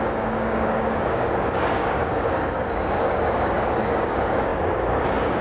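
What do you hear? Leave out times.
Refuse bunker grab crane at work, closing on and lifting a load of waste.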